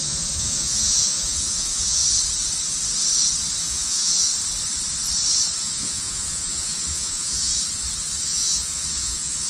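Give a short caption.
Daytime summer insect chorus.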